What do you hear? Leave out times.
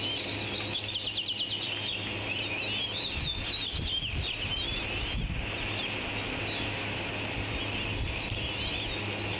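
Ospreys on the nest calling: a near-continuous stream of short, high-pitched chirps, many in quick runs, over a low rumble.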